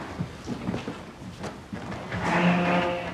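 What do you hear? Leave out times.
Soft footsteps and small knocks on a wooden floor.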